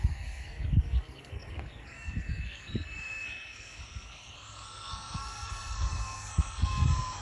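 Wind buffeting the microphone in gusts, with the faint whine of a radio-controlled model biplane's motor and propeller that grows louder in the second half as the model comes in on its landing approach.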